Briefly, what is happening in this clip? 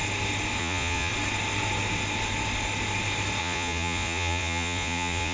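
Steady whirring hum with a hiss, unchanging throughout, from a running machine or appliance in the background.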